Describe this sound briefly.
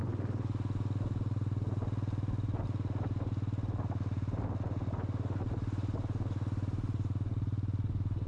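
Steady low rumble of wind and road noise on a moving action camera's microphone during a bicycle ride, with scattered small rattles and knocks throughout.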